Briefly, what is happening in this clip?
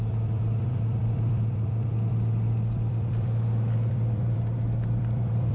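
Ford Capri's engine heard from inside the cabin, running steadily.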